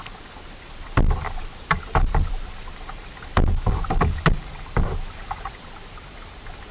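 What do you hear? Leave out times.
Kayak paddling.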